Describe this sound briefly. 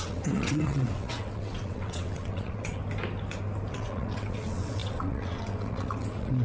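Monkey chewing and biting dried banana: faint wet clicks and small crunches scattered throughout.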